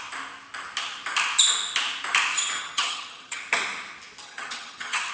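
Table tennis rally: the ball clicks sharply off the paddles and bounces on the table in a quick alternating rhythm, about two to three hits a second, each with a short echo.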